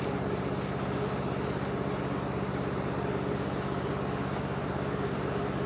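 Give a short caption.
A motor running steadily with a low, even hum and a fast regular pulse, unchanging throughout.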